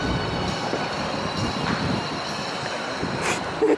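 Coin-operated kiddie carousel running: a steady mechanical rumble, with a sharp knock about three and a half seconds in.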